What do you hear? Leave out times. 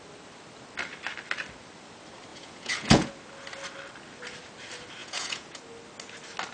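Scattered small clicks and taps.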